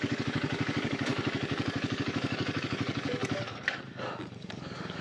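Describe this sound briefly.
Royal Enfield Himalayan 450's single-cylinder engine running at low revs with a steady, rapid thump.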